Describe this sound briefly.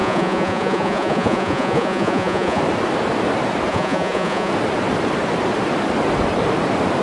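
Ocean surf breaking on a sandy beach, heard as a steady, even rush of waves.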